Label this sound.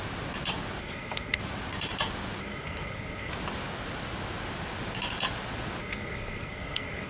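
computer mouse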